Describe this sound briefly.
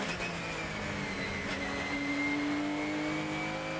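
Porsche 997 GT3 Cup's flat-six engine at racing speed, heard onboard. The revs rise and fall with gear changes and lifts of the throttle: two dips early on, a long climb.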